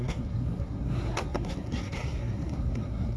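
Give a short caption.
Small metal parts being handled: a scattering of light clicks and taps, such as a Schrader valve core and tool fittings being picked up and set down, over a steady low background hum.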